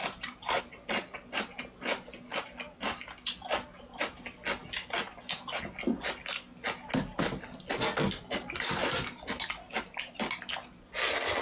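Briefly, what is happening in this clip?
Close-up eating sounds.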